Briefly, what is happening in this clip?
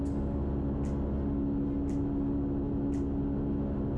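Single-engine light aircraft's piston engine and propeller droning steadily in flight, heard inside the cockpit.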